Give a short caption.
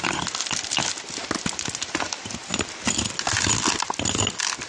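Rock pick striking and scraping into compact river gravel: a dense, irregular run of knocks and scrapes, with stones and grit rattling loose.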